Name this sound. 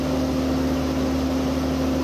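skid steer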